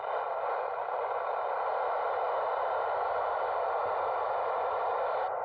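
Steady, loud receiver hiss from an FM ham radio tuned to an amateur satellite's downlink, with faint steady tones running through it. It cuts off suddenly near the end.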